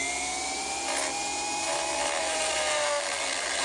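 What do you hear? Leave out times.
Chicago Electric rotary tool (Dremel-type) grinding down the drive end of a metal winch handle: a steady high motor whine over a grinding hiss.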